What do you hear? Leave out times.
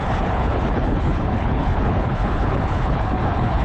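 Steady wind rush over the microphone of a moving road bicycle, mixed with the tyre and engine noise of expressway traffic passing alongside.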